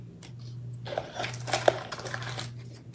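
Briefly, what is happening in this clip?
Foil wrapper of a trading-card pack crinkling and tearing as it is ripped open by hand.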